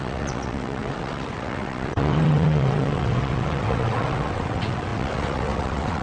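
Street traffic ambience: a steady low road rumble. From about two seconds in, a louder, low engine hum from a nearby vehicle starts and slowly fades.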